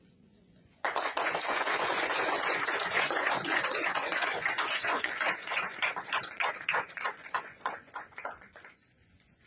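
Audience applauding: the applause starts suddenly about a second in, thins into separate claps in the second half, and dies away about a second before the end.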